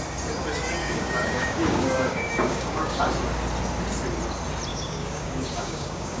Ciudadela Bellavista, Guayaquil, Ecuador - From JML house
While waiting for lunch I decided to point the mics to the outdoor while me and friends talked about stuff. TASCAM DR100
28 February 2016, 11:00